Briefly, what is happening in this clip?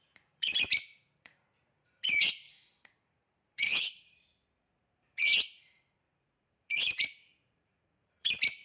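Lovebird 'ngekek'.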